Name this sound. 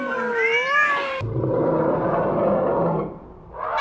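kitten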